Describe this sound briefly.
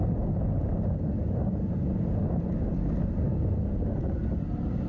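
Motorcycle engine running steadily as the bike rides a rough dirt track, heard close up from a camera mounted on the bike.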